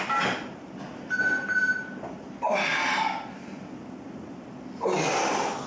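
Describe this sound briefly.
A man's forceful breaths in time with the reps of a lying dumbbell chest press with leg raise.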